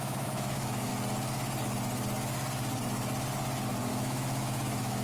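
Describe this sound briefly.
Top Methanol dragster's V8 engine idling loud and steady through open headers, just after its first start following an engine rebuild.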